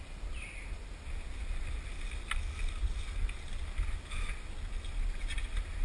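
Rumble of air buffeting a helmet-mounted camera's microphone as a mountain bike rolls over a wooden boardwalk and onto a dirt trail, with the bike and trail rattling underneath. It grows louder about a second in, and there is one sharp click about two and a half seconds in.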